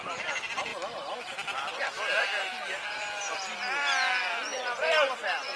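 A penned flock of sheep bleating, many calls overlapping, with a louder burst of bleats about three and a half to four and a half seconds in.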